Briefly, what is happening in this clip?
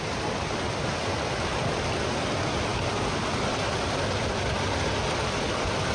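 Mountain stream rushing and splashing over boulders in small cascades, growing louder.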